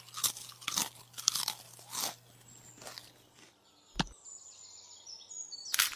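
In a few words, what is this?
toy egg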